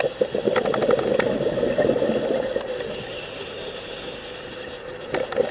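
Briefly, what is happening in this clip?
A scuba diver breathing through a regulator underwater.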